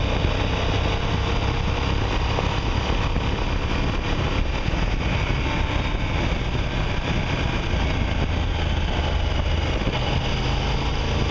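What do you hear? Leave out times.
Motorcycle engine running at road speed under a steady rumble of wind on the microphone, its pitch rising and falling with the throttle through the curves.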